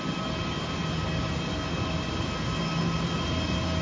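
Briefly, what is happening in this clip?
A moving vehicle's steady rumble and hum.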